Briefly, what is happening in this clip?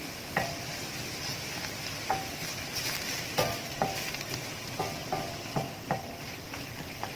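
Chopped onion and tomato paste sizzling in olive oil in a stainless steel frying pan. A wooden spoon stirs it, tapping and scraping against the pan now and then.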